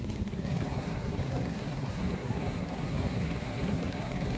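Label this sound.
boat engine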